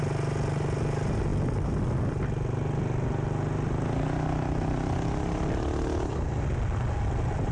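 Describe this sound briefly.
Modified Predator 212 single-cylinder four-stroke engine on a Mega Moto 212 mini bike, ridden under way. It runs loudly and steadily, its pitch climbing and dropping back several times as the throttle is opened and eased off.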